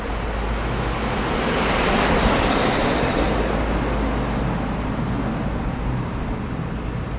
Calle Freud, Madrid, España - The car tunnel sounds
This recording shows all sounds you can here in the inside of the tunnel. These sounds are affected by the particular acoustic of the place.
You can hear:
- Passing cars
- Sewer cover that sounds when cars pass over it
- Sound of echo and reverb
- Another sewer sound far away
- Passing motorbike
- Cars passing over speed bumps
Gear:
Zoom h4n
- Cristina Ortiz Casillas
- Daniel Daguerre León
- Carlos Segura García